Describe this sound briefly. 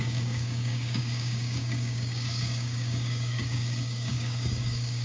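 InSinkErator garbage disposal running with tap water flowing into it, its motor humming steadily while food is pushed down the drain.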